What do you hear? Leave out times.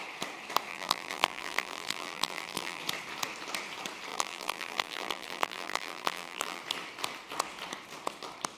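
Congregation applauding, with sharp single claps close to the microphone standing out.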